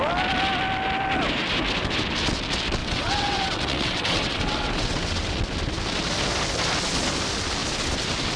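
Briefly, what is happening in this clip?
Wind rushing hard over the microphone at speed in the front row of a B&M hyper steel roller coaster in motion. Riders' voices rise above it several times in held and falling yells and screams.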